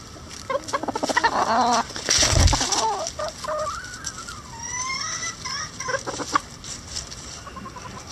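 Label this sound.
chicken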